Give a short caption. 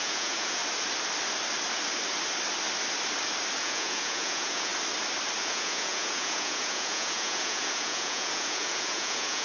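A big waterfall with several strands plunging into a pool: a steady, unbroken rush of falling water.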